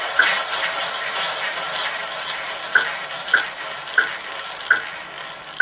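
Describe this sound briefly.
A roulette ball launched round the ball track of a spinning roulette wheel, rolling with a steady whirring hiss that slowly fades as it loses speed. Sharp ticks come through the whirr, further apart as the ball slows.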